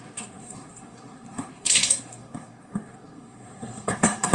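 Cooked pasta being rinsed with water at a sink: a short splash of water about two seconds in, then a quick run of knocks and clatters near the end.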